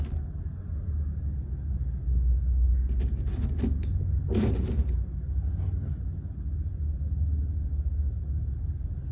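A chocolate-coated candy bar snapped apart with a short crackle, then a few brief crunching, rustling sounds as the pieces are set among the candies in a bowl, over a steady low rumble.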